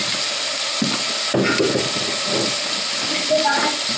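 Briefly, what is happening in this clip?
Diced onion, jalapeño, garlic and ginger sizzling in oil in a stainless steel saucepan: a steady frying hiss.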